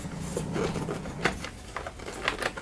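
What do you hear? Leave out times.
Hands shifting DC power leads and their plugs around a wooden pedalboard: irregular clicks, taps and light knocks of plugs and cable ends against the board.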